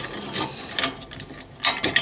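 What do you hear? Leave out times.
Steel banding strap being fed through a metal buckle and clip and pulled hand tight.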